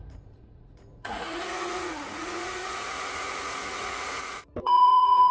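Small personal bottle blender running for about three seconds, whipping an egg and sugar until foamy; its motor pitch dips briefly and recovers. It stops, and then a loud, steady high-pitched beep follows near the end.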